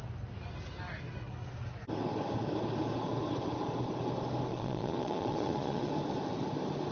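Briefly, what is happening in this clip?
Jet airliner cabin noise at a window seat during the climb after takeoff: a steady rush of engine and air noise with a low drone that comes and goes.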